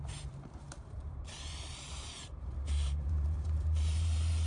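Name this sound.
spray can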